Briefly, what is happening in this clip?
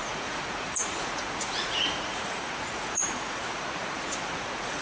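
Saffron finch calling: short, sharp, high-pitched chirps at uneven gaps.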